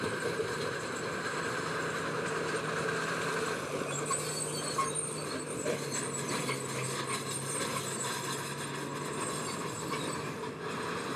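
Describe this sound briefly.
Heavy diesel construction machinery working.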